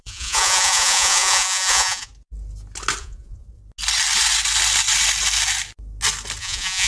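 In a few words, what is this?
pouring candy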